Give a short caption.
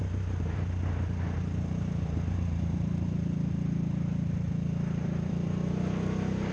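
Harley-Davidson Nightster RH975's V-twin engine running steadily while riding.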